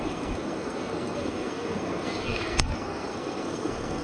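Steady outdoor rushing noise, with a brief high chirp and then one sharp click a little under three seconds in.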